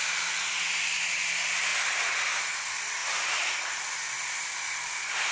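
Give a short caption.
Water spraying from a garden hose nozzle onto leafy plants: a steady hiss that swells and fades several times as the spray moves across the leaves, over a faint low steady hum.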